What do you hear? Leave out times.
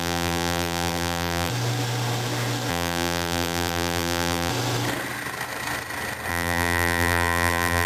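Milling machine running.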